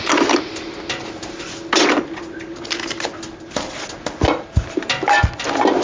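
Personal belongings being handled and packed into a bag on a desk: a string of irregular knocks, clicks and rustles.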